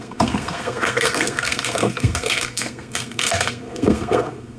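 A cardboard trading-card box being torn open and the wrapped card pack inside lifted out: paper and cardboard crinkling and rustling in quick irregular bursts, with one sharp knock about four seconds in.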